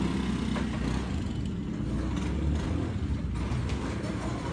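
Small motor scooter engine running low and steady as the scooter pulls away, with a single sharp click about a second in.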